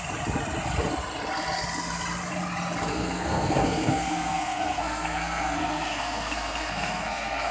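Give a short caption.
Tractor diesel engine running with a clattering, ratcheting mechanical rattle.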